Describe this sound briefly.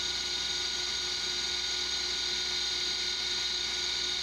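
Metal lathe running, turning the outside diameter of a round metal part to take out a taper: a steady motor and gear whine.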